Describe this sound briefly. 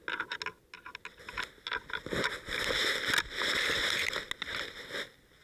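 A person moving fast through dry leaf litter and undergrowth, with a dense irregular crackle of leaves and twigs and brush scraping close to the microphone.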